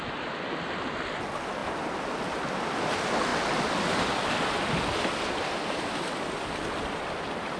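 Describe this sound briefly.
Steady rushing of river whitewater, with a couple of brief knocks.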